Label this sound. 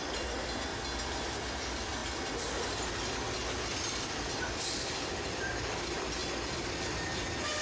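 freight train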